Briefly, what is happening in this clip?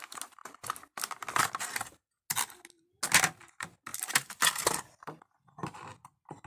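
Thin clear plastic blister packaging handled by hand: irregular crackles, crinkles and clicks as the action figure is slid out of the bubble and the bubble is set down.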